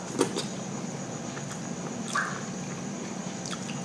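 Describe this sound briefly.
Someone eating with their fingers, making wet mouth clicks and smacks while chewing.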